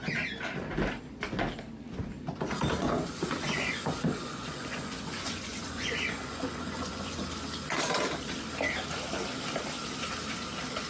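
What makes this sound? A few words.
running water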